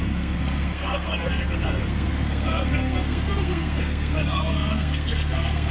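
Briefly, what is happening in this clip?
Auto-rickshaw engine running steadily as the three-wheeler drives along, heard from inside the open cabin.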